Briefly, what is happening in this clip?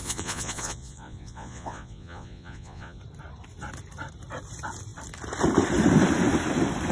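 Two Labrador retrievers plunging into a river and swimming.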